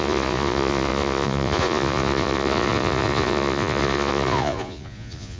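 Serger (overlock sewing machine) running at a steady speed, stitching the side seam of a bag. About four and a half seconds in it slows with a falling pitch and stops.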